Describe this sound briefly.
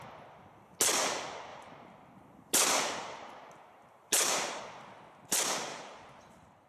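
Springfield XDs 4.0 9mm pistol firing: seven evenly paced shots, each report trailing off in an echo.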